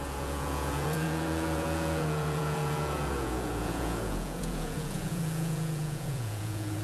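A boat's motor running underway. Its engine note rises about a second in, drops around three to four seconds, then rises and drops again as the throttle changes.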